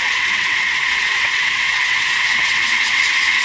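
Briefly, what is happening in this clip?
Steady chorus of insects: an unbroken high buzz.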